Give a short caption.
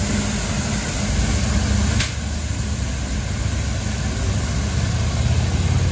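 Street sweeper truck working a milled road surface: the engine runs steadily under the rotating brooms.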